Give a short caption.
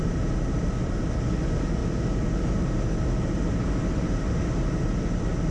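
Helicopter in flight: a loud, steady drone of rotor and engine noise with a constant high whine over it.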